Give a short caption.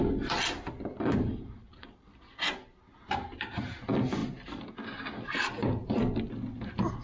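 A thin metal rod prying and rubbing around an old, dried rubber window seal, loosening it from the glass and the steel body: irregular scraping and rubbing with sharp clicks and knocks, some louder handling thunks among them.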